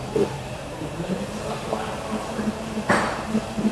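Steady low hum under faint public-place background noise, with a brief hiss about three seconds in.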